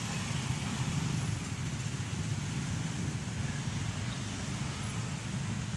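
Road traffic of cars, taxis and motorcycles driving past close by: a steady mix of engine and tyre noise, with no single vehicle standing out.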